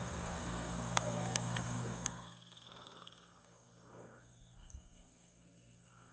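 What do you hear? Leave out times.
Steady high-pitched insect chorus over a low hum, with a few sharp clicks.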